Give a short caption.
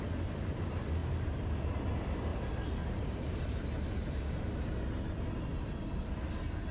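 CSX mixed freight train's tank cars and double-stack intermodal cars rolling past close by: a steady rumble of steel wheels on rail, with brief high wheel squeals several times.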